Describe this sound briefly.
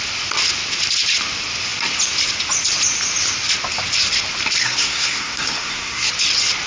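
Tennis rally: sharp pops of racket strings hitting the ball.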